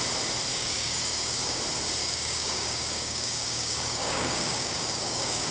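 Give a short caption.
Residual oxygen hissing steadily out of the purge valve of an oxygen transfill hose set. The hoses are being vented of their leftover pressure after the aircraft's bottles were filled to 1000 PSI, before the fittings are disconnected.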